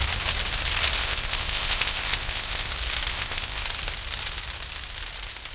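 The tail of a deep boom: a low rumble with a crackling hiss, fading steadily away to near silence by the end.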